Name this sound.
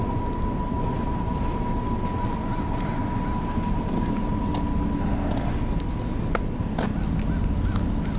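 wind noise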